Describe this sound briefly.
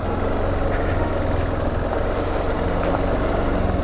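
KTM 390 Adventure's single-cylinder engine running steadily at low trail speed on a dirt track, with scattered small ticks and knocks over the engine note.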